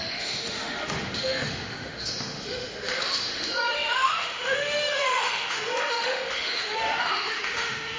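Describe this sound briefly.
Basketball dribbled on a hardwood gym floor during play, with a steady run of untranscribed voices from players and coaches throughout.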